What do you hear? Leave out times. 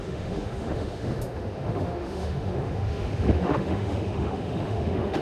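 Heritage double-decker tram running along the track, heard from on board: a steady low rumble of wheels and running gear, with wind buffeting the phone's microphone and a few brief knocks.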